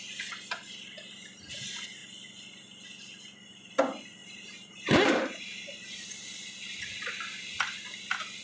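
Hand tools knocking and clicking on a truck chassis during mount removal: two sharper knocks in the middle, then a few light clicks near the end. Under them runs a steady high hiss that grows louder about two-thirds of the way in.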